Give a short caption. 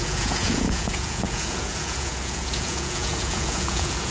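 Stainless steel pot of beef-bone and chicken-feet broth at a hard boil, giving a steady bubbling hiss over a low rumble, with a few short clicks along the way.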